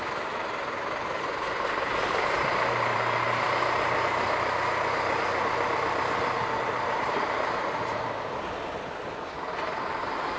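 Narrow-gauge railway locomotives at a standstill and moving off: a steady rushing noise that grows louder about one and a half seconds in, with a low hum underneath through the middle, easing near the end.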